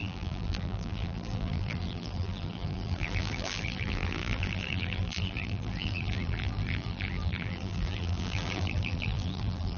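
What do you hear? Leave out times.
Songbirds chirping and singing throughout over a steady low outdoor rumble.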